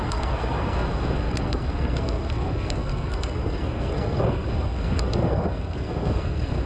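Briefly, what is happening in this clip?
Steady road traffic heard from a moving bicycle, with a heavy low wind rumble on the microphone and scattered light ticks.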